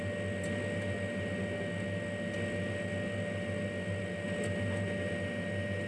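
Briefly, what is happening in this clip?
Steady hum of running machinery.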